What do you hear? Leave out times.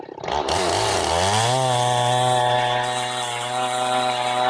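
Husqvarna 390XP two-stroke chainsaw with a 28-inch bar and ripping chain at full throttle, rip-cutting lengthwise through a Douglas fir log in a Granberg Mini Mill.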